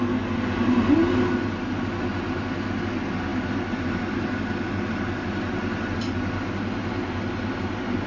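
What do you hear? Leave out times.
Pan of chicken korma bubbling on a gas stove over a steady hum.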